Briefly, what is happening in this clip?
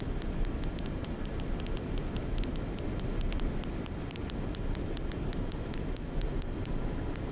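False killer whale echolocation clicks recorded by hydrophone.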